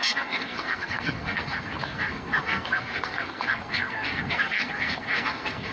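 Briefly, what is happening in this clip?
A flock of barnacle geese calling continuously: a dense chatter of many short, yapping honks.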